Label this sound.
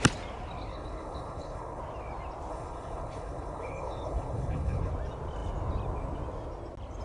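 golf shot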